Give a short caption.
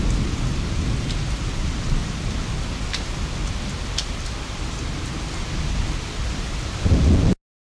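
Muddy floodwater rushing past at close range, a loud, steady roar of churning water with deep rumbling swells several times over, and a few sharp ticks.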